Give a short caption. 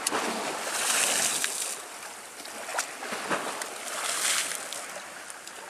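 Sea waves breaking and washing on the shore.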